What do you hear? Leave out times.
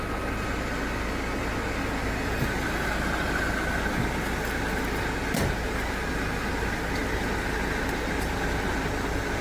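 Mitsubishi crane truck's diesel engine idling steadily.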